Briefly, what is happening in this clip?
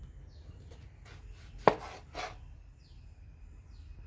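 Large kitchen knife chopping through young jackfruit onto a wooden cutting board.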